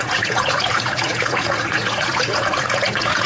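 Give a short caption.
Aquarium water trickling and splashing steadily, as from a filter outflow, over a low steady electric hum.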